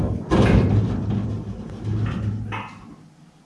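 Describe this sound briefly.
Automotive lift lowering a car body.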